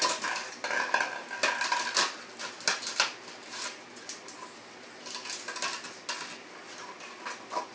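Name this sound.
plastic bottle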